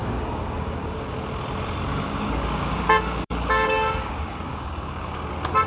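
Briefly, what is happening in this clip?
Steady city street traffic noise from passing vehicles.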